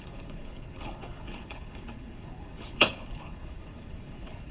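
Small clicks and taps as gloved hands handle the wiper pivot and plastic cowl parts, with one sharp metallic clink about two and a half seconds in, over a steady low background hum.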